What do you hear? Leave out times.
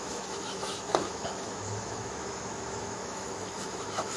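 Chef's knife slicing through a cooked ribeye, with a few faint taps of the blade on the wooden cutting board.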